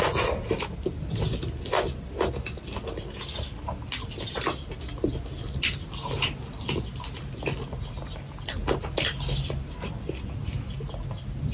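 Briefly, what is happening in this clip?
A person chewing and biting a large steamed chicken momo, close to the microphone: irregular wet mouth clicks and smacks.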